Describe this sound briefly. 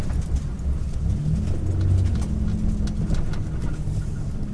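Alfa Romeo MiTo's engine and road noise heard from inside the car's cabin while driving: a steady low rumble, with the engine note rising and falling slightly.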